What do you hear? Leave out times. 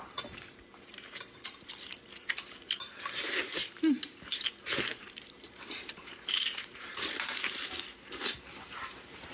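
Chopsticks and spoons clicking and clinking against ceramic bowls and plates at a meal, in an irregular run of short clicks, with a few brief eating noises in between.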